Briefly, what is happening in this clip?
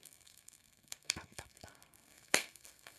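Thin clear plastic packaging bag crinkling and rustling as it is opened and a folded cotton bodysuit is pulled out, with a few sharper crackles.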